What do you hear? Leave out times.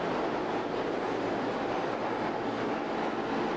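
New York City subway train of R46 cars pulling out of a station and running past on the rails, with a steady rumble and the clatter of wheels over the track.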